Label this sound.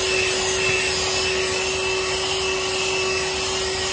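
handheld vacuum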